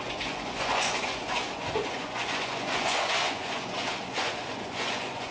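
Plastic cling wrap rustling and crinkling in faint, irregular bursts as it is pulled and wound around the base of a deer skull's antlers. The loudest rustles come about half a second in and about two and a half seconds in.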